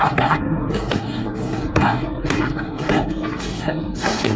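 A person being struck over and over in a film fight: sharp thuds of blows about every half second to second, with short grunts between them, over a low steady hum.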